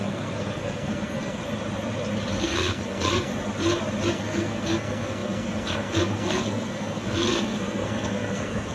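Asphalt paver and tipper truck engines running with a steady low hum. Between about two and a half and seven and a half seconds in, about ten short, sharp noises come in quick succession over it.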